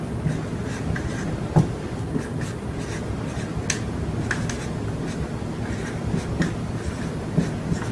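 Dry-erase marker writing on a whiteboard: faint, irregular short squeaks and taps of the marker tip against the board as words are written.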